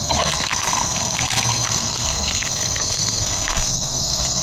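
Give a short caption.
Steady night chorus of crickets, two high shrill trills running throughout. Scattered small clicks and rustles of cookware and dry leaves being handled.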